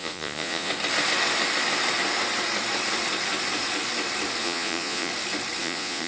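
Spinning rear bicycle wheel with its chain and cassette running, and a scraping rub that comes and goes about three times a second as the rim goes round. The dented rim has bulges that strike the brake pad on each turn.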